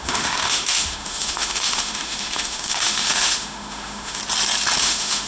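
Clear plastic wrap crinkling and cardboard packaging rubbing and sliding as a product box is unwrapped and opened, in irregular bursts of rustling.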